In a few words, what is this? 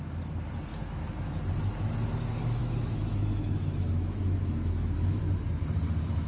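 car engine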